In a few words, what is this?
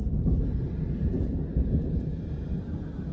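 thunder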